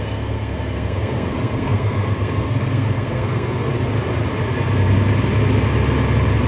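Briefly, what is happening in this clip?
Cummins ISL9 inline-six diesel engine of a 2011 NABI 416.15 transit bus, heard from on board while the bus is under way, with a steady low drone and road noise.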